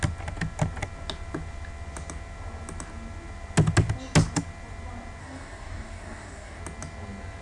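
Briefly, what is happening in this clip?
Computer keyboard keystrokes and mouse clicks while AutoCAD commands are entered.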